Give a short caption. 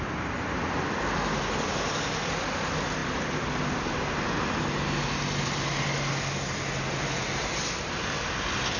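Steady city road traffic: cars running and passing.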